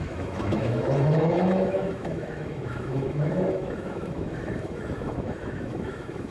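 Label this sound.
car engine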